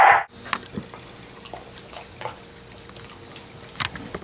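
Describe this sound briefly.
Cavalier King Charles spaniel barking in rapid volleys of sharp barks.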